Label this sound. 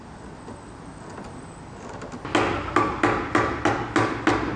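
mallet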